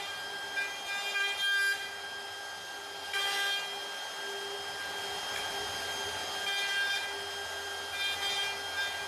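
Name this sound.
router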